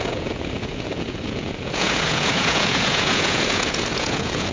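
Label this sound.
wind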